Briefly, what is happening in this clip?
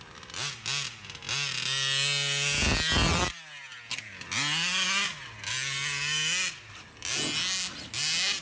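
Large-scale RC buggy's motor revving up and down again and again as the car is driven hard, its pitch rising and falling with the throttle.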